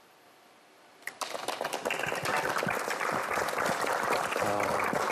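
A moment of hush after the final note, then about a second and a half in a studio audience bursts into applause that continues.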